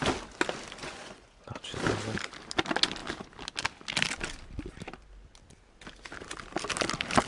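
Plastic bags and food wrappers crinkling and rustling in several bursts as hands rummage through them.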